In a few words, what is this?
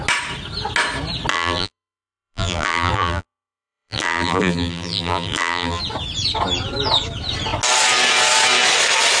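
angle grinder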